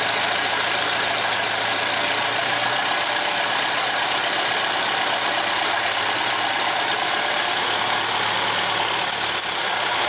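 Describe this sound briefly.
Isuzu 4JG-series four-cylinder intercooled turbodiesel running steadily at idle on an engine stand, outside the vehicle for a test run.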